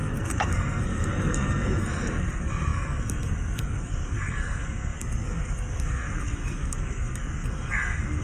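A bird calling four times at intervals over a steady low rumble, with a single short click near the start.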